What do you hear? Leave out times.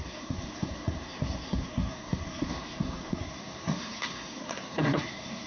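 Soft footsteps of several people walking.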